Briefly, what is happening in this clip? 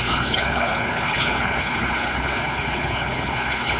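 Diesel engine of a rail-mounted maintenance-of-way tie machine running steadily, with short high warning beeps at irregular intervals.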